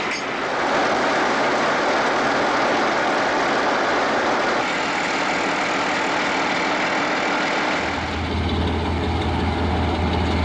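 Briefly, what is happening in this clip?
Diesel-hauled passenger train passing: a steady rush of wheel and rail noise.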